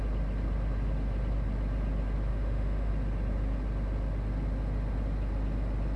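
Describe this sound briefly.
2005 Scania R truck's diesel engine running steadily, driving the hydraulics as its truck-mounted knuckle-boom loader crane unfolds and raises its boom, with a thin steady whine over the engine.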